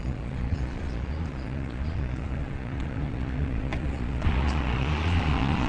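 Road traffic noise on a town street: a steady low rumble, with a louder rushing hiss coming in about four and a half seconds in.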